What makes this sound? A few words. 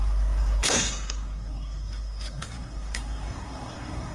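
air rifle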